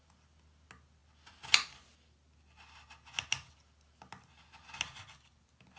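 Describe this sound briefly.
A large kitchen knife slicing through a crumbly solid bubble bar, one crisp crunching cut after another, each ending as the blade meets the cutting board.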